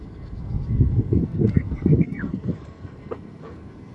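Gusts of wind buffeting the microphone: a low rumbling rush for about a second and a half, starting about a second in.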